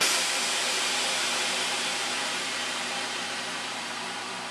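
Vehicle lift being lowered: a sharp click, then a loud, steady hiss of release that starts a fraction of a second in and slowly fades.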